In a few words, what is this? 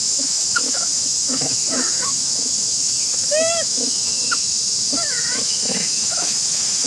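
insects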